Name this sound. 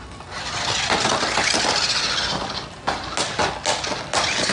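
RC toy car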